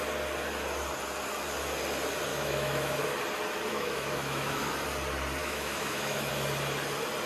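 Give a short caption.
Dyson Ball Total Clean (DC55) upright vacuum cleaner running continuously as it is pushed back and forth over carpet. Its drone swells and eases a little with the strokes.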